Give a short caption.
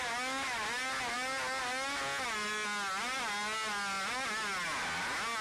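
A two-stroke competition chainsaw fitted with a tuned pipe exhaust, run flat out in a timed speed cut through a squared timber.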